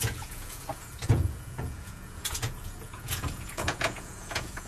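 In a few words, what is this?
water tap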